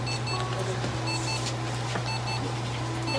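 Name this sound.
medical device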